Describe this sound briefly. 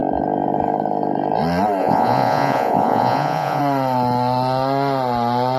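Chainsaw with a 22-inch bar cutting into a mahogany trunk.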